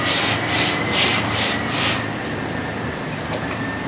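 A four-inch paintbrush scrubbing stabilising solution onto rough, absorbent render: rhythmic rasping strokes about two a second that stop a little after halfway.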